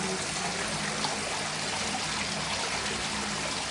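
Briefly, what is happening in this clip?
Water trickling steadily in an aquarium tank, with a low steady hum underneath.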